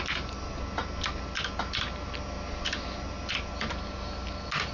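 Scattered light clicks and taps from working a computer's controls at a desk, irregular, with a slightly louder click near the end, over a faint steady hum.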